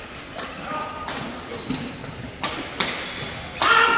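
Badminton rackets striking a shuttlecock in a rally, a sharp crack every half second to a second, ringing in a large sports hall. Near the end a loud, high squeal cuts in, the loudest sound here.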